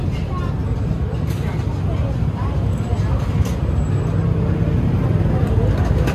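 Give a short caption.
Steady street traffic rumble, with background voices of people nearby and a few faint clicks.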